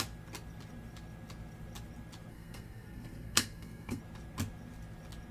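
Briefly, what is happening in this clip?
Stack of glossy basketball trading cards being flipped and slid through the hands, making irregular sharp clicks and snaps as each card moves off the pile. A steady low hum runs underneath.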